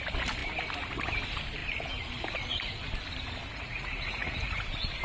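Small birds chirping over the sloshing and squelching of thick pond mud as a man wades and gropes through it for fish, with a few sharp slaps, the loudest about half a second in.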